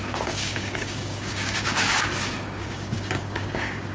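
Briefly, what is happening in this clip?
Cloth-gloved hands handling a cardboard Blu-ray slipcase and paper insert: card rustling and sliding in short bursts.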